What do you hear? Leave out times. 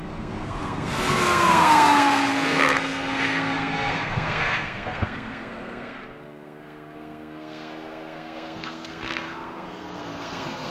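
Lamborghini Huracán Super Trofeo EVO2 race car's naturally aspirated 5.2-litre V10 running hard, its pitch jumping abruptly at quick gear changes and rising and falling as the car passes.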